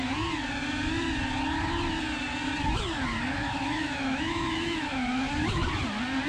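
FPV quadcopter's brushless motors whining, the pitch rising and falling with the throttle, with quick sharp throttle blips about 2.5 and 5.5 seconds in.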